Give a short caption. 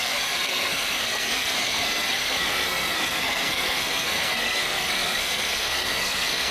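Band sawmill running and ripping through an old kayu jawa log, a loud, steady hissing whine from the blade and motor.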